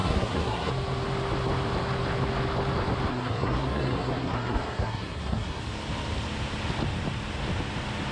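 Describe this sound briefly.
A small RIB's outboard motor running under way, a steady engine hum under heavy wind buffeting on the microphone.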